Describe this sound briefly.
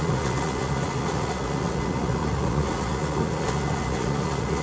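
Steady low whir of a fan or blower running at the soldering bench.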